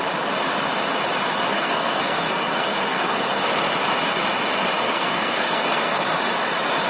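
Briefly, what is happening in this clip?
Handheld gas torch flame hissing steadily as it heats a rolled stainless steel mesh wick red-hot to oxidize it.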